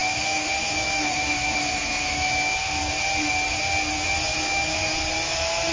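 Dremel rotary tool running at a low speed setting, a steady whine with slightly wavering pitch, as it buffs a guitar fret to a shine.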